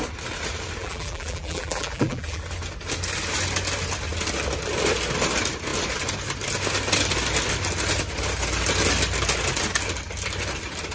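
Sheets of packing paper rustling and crinkling continuously as they are pulled open and pushed aside by hand to unwrap porcelain plates, over a steady low hum.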